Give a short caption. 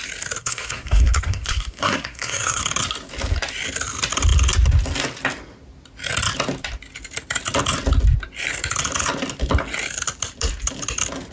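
A blade cutting through dry bars of soap: crisp, crackling scraping strokes in runs, with occasional dull knocks and a few short pauses.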